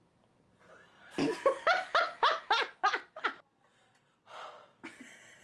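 Hearty laughter: a quick run of about nine loud 'ha' pulses over about two seconds, then a breath and a quieter breathy laugh near the end.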